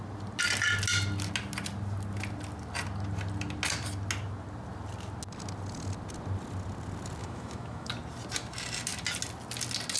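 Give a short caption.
Scattered metallic clicks and clinks of hand tools and small engine parts as the cam chain guide bolts and cam chain are taken out of a Yamaha YFZ450 engine.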